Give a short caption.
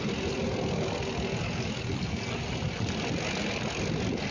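Riding noise from a mountain bike on a dry, bumpy dirt trail, heard from the rider's own phone: a continuous rumble with irregular rattles and knocks as the tyres roll over the rough ground, and wind rushing across the microphone.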